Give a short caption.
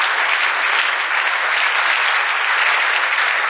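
Sustained applause from a large seated audience of many people clapping, dense and steady throughout.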